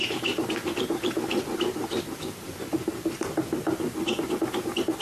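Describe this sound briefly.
Oil pastel scratching and rubbing across the painting surface in many quick, short strokes, with small sharp clicks among them.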